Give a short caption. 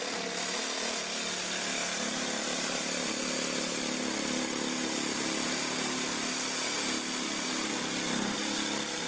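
DeWalt DCS331 18V XR cordless jigsaw running at a steady speed, its blade cutting through a laminate-faced chipboard worktop in one continuous cut. It runs loud and even.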